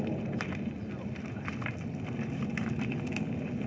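Bicycles passing on a dirt path: a steady low rumble of tyres and movement, with a handful of scattered sharp clicks and crackles from the bikes and footsteps.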